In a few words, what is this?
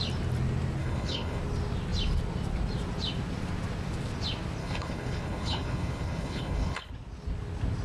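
bird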